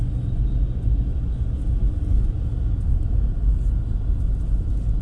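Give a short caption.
GAZ Gazelle Next minibus under way, heard from inside the cabin: a steady heavy engine and road rumble, with occasional short knocks and rattles.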